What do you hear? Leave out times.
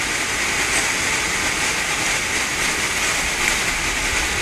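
A steady hiss of noise with no clear bird calls.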